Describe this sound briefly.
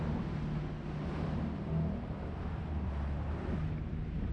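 Jet ski under way: its engine runs with a steady low hum beneath the rush of water and heavy wind buffeting the microphone.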